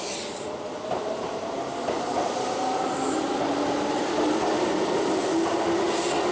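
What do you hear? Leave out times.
Keihan 1000-series electric train pulling away and passing close by: the traction motor whine rises steadily in pitch as it accelerates, with wheels clicking over rail joints.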